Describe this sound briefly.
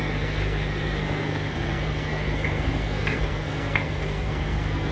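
A small river cruise boat's engine running steadily under way, a constant low hum, with the rush of the wake churning behind the stern.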